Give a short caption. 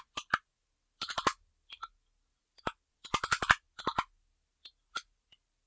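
Computer keyboard keys clicking as a password is typed, in quick uneven runs of keystrokes.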